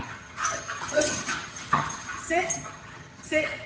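Miniature bull terrier whimpering in short high whines, about one a second, with a few sharp clicks between them.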